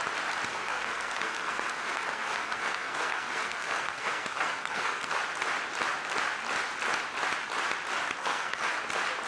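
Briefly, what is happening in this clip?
Large audience applauding.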